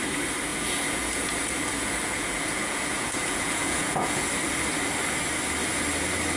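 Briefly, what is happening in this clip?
Steady hiss of steam from the live steam blower of a coal-fired 5-inch gauge British Rail Standard Class 4 model locomotive, turned down low while the boiler raises pressure.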